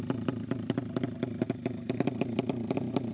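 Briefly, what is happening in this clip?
A drag-race motorcycle's single-cylinder engine running through an open racing exhaust, idling with a rapid, even firing beat.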